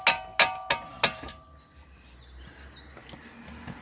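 A quick run of ringing metal clanks, about three a second, as a CV axle (half shaft) is worked by hand against the car's suspension parts; the clanking stops about one and a half seconds in, leaving a low rumble.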